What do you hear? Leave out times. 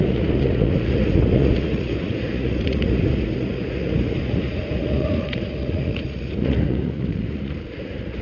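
Low, steady rumble of wind buffeting a chest-mounted GoPro's microphone while riding a mountain bike.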